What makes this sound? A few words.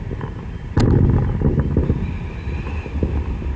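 wind noise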